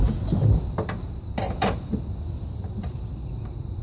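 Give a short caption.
Combination wrench clinking on the battery hold-down bracket's nut as it is turned and re-set, a handful of sharp metallic clicks spaced unevenly.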